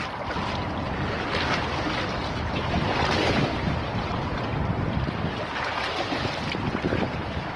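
Choppy river waves lapping and splashing against stone embankment steps, with wind buffeting the microphone. Several splashes surge over the steady wash; the loudest comes about three seconds in.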